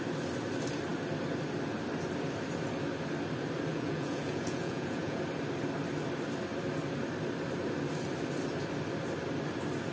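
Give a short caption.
Steady rushing noise of a large aluminium pot of water at a full boil on a gas burner as rice is dropped in.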